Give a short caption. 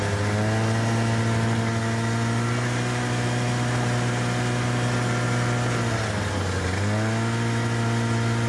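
Arctic Cat Puma 340 snowmobile's two-stroke engine running as the sled is ridden.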